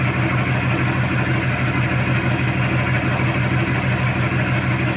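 Toyota HiAce GL Grandia van's straight-pipe exhaust idling steadily at the tailpipe.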